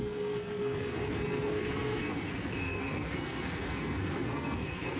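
Large ocean-racing trimaran driving at speed through heavy seas: a loud, steady rush of wind and water with spray breaking over the hull. A steady whine sounds through the first two seconds, then fades out.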